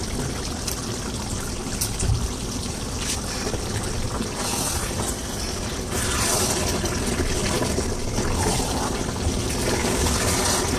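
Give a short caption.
Pot of palm oil stew bubbling and sizzling in a steady hiss, with scattered scrapes and knocks of a spatula stirring it.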